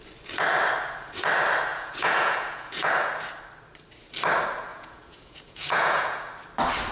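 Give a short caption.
Chef's knife cutting ginger on a wooden cutting board.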